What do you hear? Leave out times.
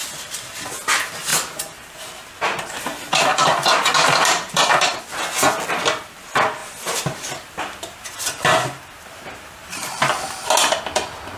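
Tucking fork clicking and clanking against the edge of a thin metal sheet as the edge is twisted into tucks to shrink it: irregular clusters of sharp metallic clicks and rattles.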